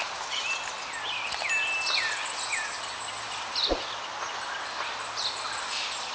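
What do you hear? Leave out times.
Wild birds chirping and calling over a steady outdoor hiss.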